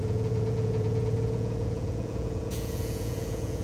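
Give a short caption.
Seibu 2000 series electric train running, heard from inside the car.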